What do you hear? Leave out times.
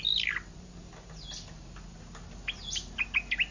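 Cica koreng (striated grassbird) singing.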